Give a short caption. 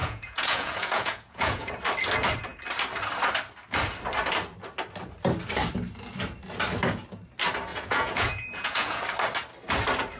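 Wooden handloom with a Jacquard machine weaving linen damask: a steady, busy run of wooden clacks and knocks from the working loom, with short high squeaks now and then.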